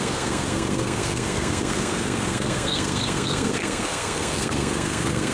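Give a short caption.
Domestic cat purring steadily and quietly, with faint small licking clicks as the cats groom.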